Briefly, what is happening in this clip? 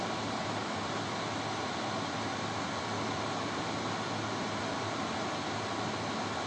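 Classic bathroom hand dryer running continuously: a steady rush of blown air over a low motor hum.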